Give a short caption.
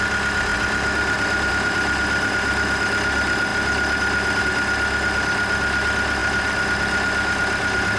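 Tracked excavator's diesel engine running steadily as the machine crawls slowly along, with a constant high whine over the low rumble.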